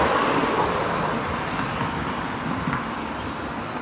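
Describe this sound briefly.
A road vehicle passing.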